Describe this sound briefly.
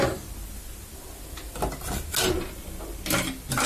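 Bare circuit boards being set down and stacked on a plastic kitchen scale.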